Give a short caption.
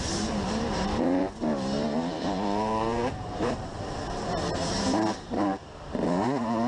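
Motocross bike engine revving hard while riding, its pitch climbing and falling with the throttle and gear changes, with brief drops in level a few times.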